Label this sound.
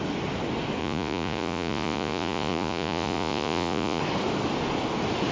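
surf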